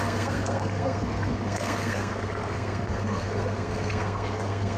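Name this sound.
dog swimming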